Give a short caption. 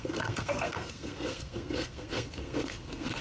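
Frozen ice balls dusted with matcha powder being bitten and chewed: a steady run of sharp, irregular crunches and cracks of ice breaking between the teeth.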